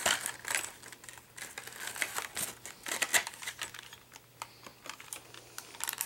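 Small plastic toy parts and their plastic bags being handled: irregular light clicks and crinkling as a Beyblade launcher and ripcord are picked up and turned over, busiest at the start and again about six seconds in.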